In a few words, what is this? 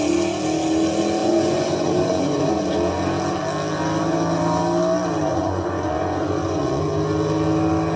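car engine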